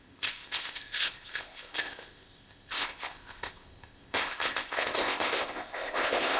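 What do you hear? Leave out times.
Thin stainless-steel sheet panels of a Winnerwell flat-pack fire pit clattering and clicking as they are handled and slotted together.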